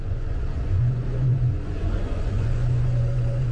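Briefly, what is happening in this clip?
Street traffic: a vehicle engine runs close by over a steady traffic rumble.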